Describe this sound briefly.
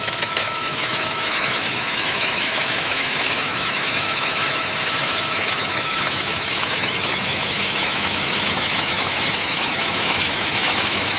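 Plastic optical colour sorter running: a loud, steady hiss of compressed air with plastic flakes rattling down its chutes.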